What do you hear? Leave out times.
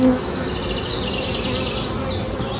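Honey bees from an open hive humming steadily and faintly.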